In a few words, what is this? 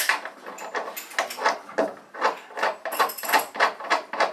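wood scraping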